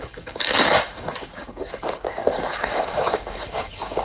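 Packaging crinkling as it is handled, with one loud sharp crinkle a little under a second in, followed by softer intermittent rustling.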